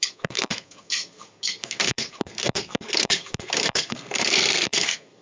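Sewing machine stitching slowly, stitch by stitch: a sharp click with each needle stroke, two isolated clicks at first, then a run of about three to four clicks a second, followed by about a second of rustling noise.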